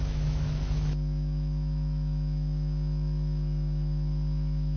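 Steady low electrical hum with a faint hiss over it. The hiss cuts off abruptly about half a second in, leaving only the hum.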